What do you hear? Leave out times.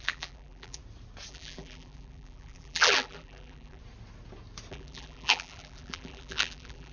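Blue painter's tape being pulled off the roll in several short rips, with light handling clicks as it is pressed onto a wooden block.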